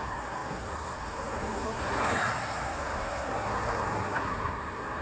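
HK-450 PRO V2 electric RC helicopter in flight: the whine of its motor and rotor blades, its pitch sliding up and down as it manoeuvres, a little louder about two seconds in.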